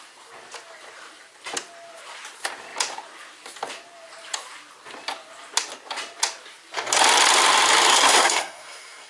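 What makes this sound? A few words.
sewing machine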